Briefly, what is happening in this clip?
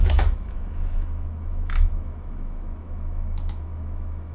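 Typing on a computer keyboard.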